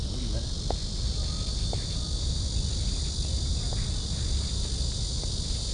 頭城鎮港口里, Yilan County - next to the beach
In the woods next to the beach, Cicadas sound, Sound of the waves, Very hot weather, Traffic Sound